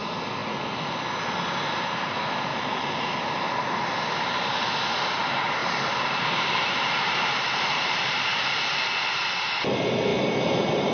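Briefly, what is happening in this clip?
Loud steady jet aircraft noise across two edited shots.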